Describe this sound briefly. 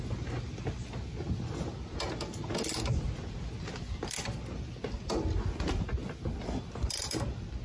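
Hand wrench tightening front brake caliper bolts.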